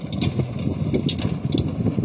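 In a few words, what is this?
truck engine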